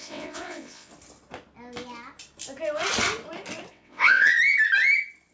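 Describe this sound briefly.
Children's excited voices with loud high-pitched squeals, over Beyblade spinning tops clicking and clattering against each other and the walls of a plastic bin.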